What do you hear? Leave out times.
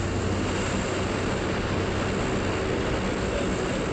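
Add-on propeller and 1968 Chevrolet pickup running together at road speed, heard from inside the cab as a loud steady drone.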